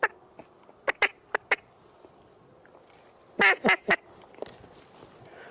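Short, sharp duck quacks, scattered singly and in pairs, then a quick run of three louder quacks about three and a half seconds in.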